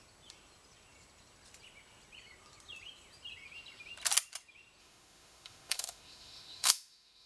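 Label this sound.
shotgun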